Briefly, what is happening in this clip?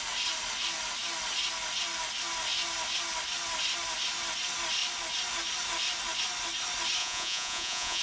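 Starter motor cranking a 2004 Mazda RX-8's Renesis two-rotor Wankel engine without it firing, with an even, rhythmic beat as each rotor face comes up on compression. The beat is steady, and the front rotor holds good compression on all three faces.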